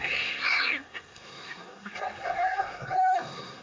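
Kitten crying out while a puppy play-fights with it: a high squeal that rises then falls in the first second, then a lower, steadier cry a little after two seconds in.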